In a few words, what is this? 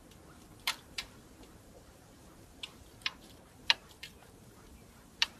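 rustling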